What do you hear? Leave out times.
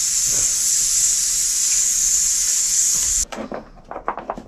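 Knife and utensil knocks and clinks as dried buffalo meat (sukuti) is cut, irregular sharp strikes.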